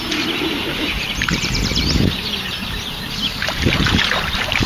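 Birds chirping and singing, with a few low thumps and water sloshing as a large channel catfish is let go by hand into shallow water at the bank.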